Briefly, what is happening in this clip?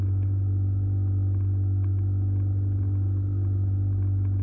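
A small engine running steadily at an even speed, a constant deep hum that does not rise or fall.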